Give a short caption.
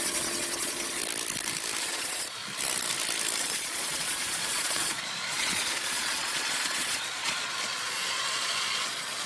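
Electric drill with a long masonry bit boring anchor holes into asphalt through the mounting holes of a rubber speed hump.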